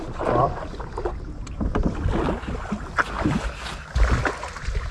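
Wind rumbling on the microphone and water lapping against a bass boat's hull, with a few scattered small knocks.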